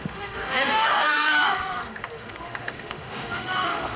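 A group of dancers shouting together in unison for about a second, then the scattered patter of feet as they run off.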